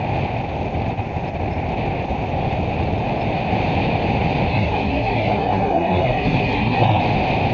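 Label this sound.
wind noise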